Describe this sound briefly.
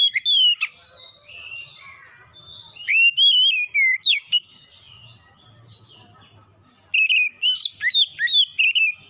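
Oriental magpie-robin singing.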